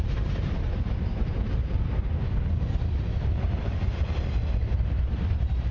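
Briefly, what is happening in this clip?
Freight train cars loaded with highway trailers rolling past close by at speed: a steady rumble of steel wheels on rail, with clickety-clack over the rail joints.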